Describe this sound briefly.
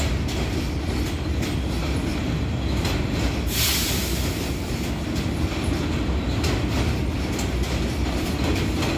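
R46 subway train starting off from an elevated station.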